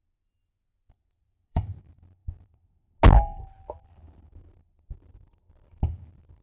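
A single shotgun shot from a Blaser F16 over-and-under about three seconds in, which breaks a clay target. It is followed by a brief ringing tone and is heard from a camera mounted on the barrel. Fainter sharp cracks come about a second and a half before it and again near the end.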